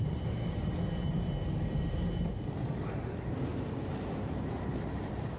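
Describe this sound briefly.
Steady mechanical drone with several high, steady whining tones from jet-bridge and apron machinery around a parked airliner.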